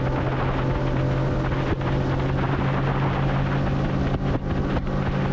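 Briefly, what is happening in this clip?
Bass boat's outboard motor running hard across open water, with the rush of wind and water.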